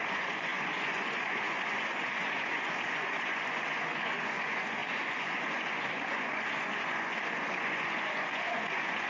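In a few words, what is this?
applause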